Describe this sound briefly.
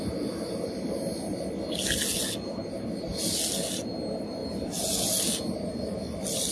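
A red-hot steel knife blade being quenched in a can of liquid to harden it: a steady low sizzle and bubbling.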